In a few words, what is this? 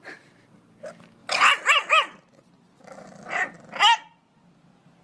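dog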